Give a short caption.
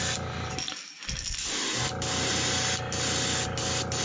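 Airbrush spraying pearl white paint at about 25 psi.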